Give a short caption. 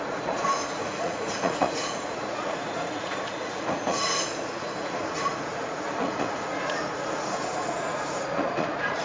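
Diesel railcar running along the line, heard from inside the car: clicks of the wheels over rail joints.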